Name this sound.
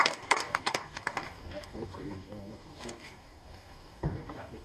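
applause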